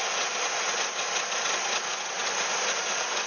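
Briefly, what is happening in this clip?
Homemade jet engine running loudly and steadily, a full rushing roar topped by a high, piercing whine.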